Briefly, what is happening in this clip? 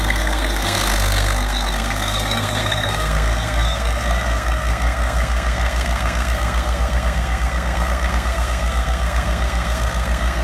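Siamese Twin Caterpillar D8 crawler tractor's diesel engine running with a low, even throb.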